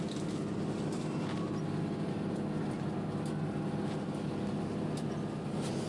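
Passenger ferry's engines droning steadily, heard inside the cabin, with a few faint light clicks on top.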